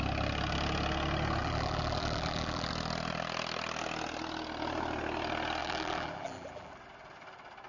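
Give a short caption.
Ford 3600 tractor's three-cylinder engine running loudly through a modified exhaust stack while driving, its pitch rising and falling with the throttle.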